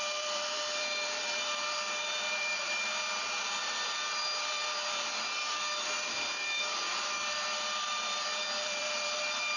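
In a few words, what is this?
motor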